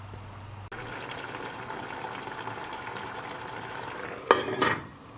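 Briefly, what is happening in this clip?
Stainless steel cooking pot and lid being handled: light clinks.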